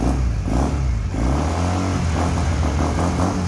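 A 150 cc Super Harley cruiser's twin-cylinder engine with twin carburettors and twin exhausts, running and revved up and down several times.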